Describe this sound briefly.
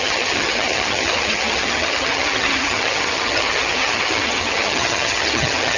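Mountain stream water flowing steadily, an even rushing hiss without pauses.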